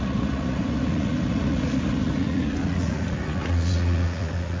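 A truck's diesel engine idling with a steady low rumble, which gets a little heavier about three-quarters of the way through.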